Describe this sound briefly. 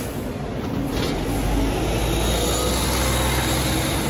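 City bus driving close past and pulling away.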